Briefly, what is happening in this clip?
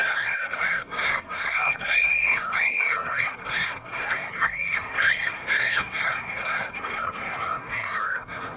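A flock of ring-billed gulls calling together: many overlapping cries, one after another without pause.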